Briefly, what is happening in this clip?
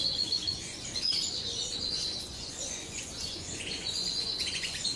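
Small finches chirping and twittering in quick, high trills.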